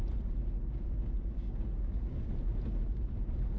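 Car driving on a gravel road: a steady low rumble of tyres on loose gravel and engine, heard from inside the vehicle.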